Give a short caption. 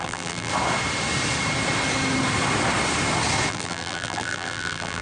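Sawmill edger line running: a steady loud machine din with a constant high tone, and several short wooden knocks as boards move over the steel infeed rolls.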